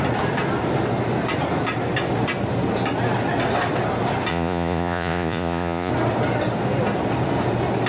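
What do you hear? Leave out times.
Metal spatulas clinking and scraping against a large iron griddle, with many short sharp clacks scattered through, as Taiwanese oyster omelettes are cut apart and shaped. Under it, a steady sizzle of the omelettes frying.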